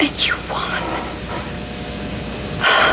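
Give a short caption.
A pause in a conversation with faint, steady background tone.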